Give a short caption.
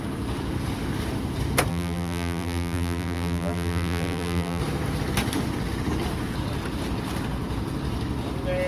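Steady low engine rumble, with a few sharp knocks scattered through it.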